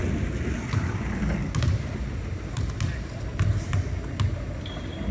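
Basketballs bouncing on a hardwood gym floor, irregular thuds and sharp slaps about once a second, with a brief high squeak near the end.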